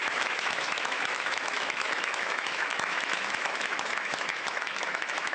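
Audience applauding steadily at the end of a talk: a dense, even clatter of many hands clapping.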